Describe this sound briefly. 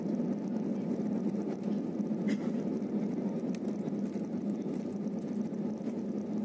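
Airbus A320-family airliner's cabin during the takeoff roll: the jet engines at takeoff power and the runway rumble make a steady low noise, with a few faint clicks or rattles.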